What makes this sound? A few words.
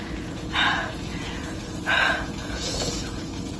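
eating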